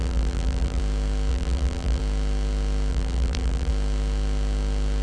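Steady electrical mains hum on the narration microphone, with one faint click about three and a half seconds in.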